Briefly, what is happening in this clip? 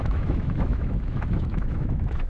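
Wind buffeting the microphone at speed, with the continuous rattle and crunch of a mountain bike's tyres and frame over loose rocks and gravel.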